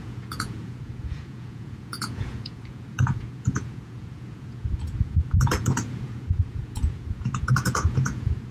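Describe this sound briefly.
Computer keyboard keystrokes and mouse clicks.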